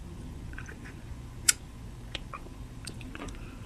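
Small handling clicks and taps from a lever-fill fountain pen being filled: fingers work its metal filling lever while the pen sits in a glass ink bottle. One sharp click about a third of the way in, a few fainter ones after, over a low steady hum.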